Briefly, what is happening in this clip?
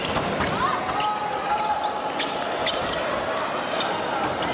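Busy sports-hall ambience of background voices, with fencers' shoes squeaking and thudding on the piste during footwork and scattered sharp clicks.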